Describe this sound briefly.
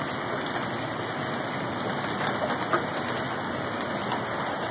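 Heavy wet snow falling through trees and onto dry leaves and the ground: a steady hiss with a few sharper ticks.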